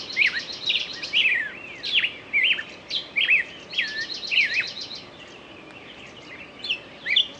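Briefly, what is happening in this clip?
A chorus of songbirds: many quick chirps and whistled notes overlapping.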